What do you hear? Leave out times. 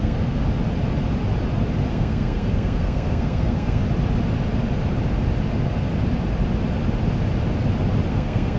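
A car driving, heard from inside the cabin: a steady low rumble of engine and tyres on the road, with no change in pace.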